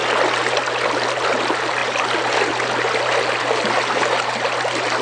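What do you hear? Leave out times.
River water running over gravel close to the microphone, a loud, steady rush.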